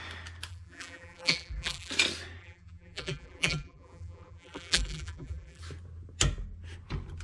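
Metal hand tools being handled: irregular clicks, clinks and knocks from a ratchet and socket being worked and set down on a concrete floor, over a steady low hum.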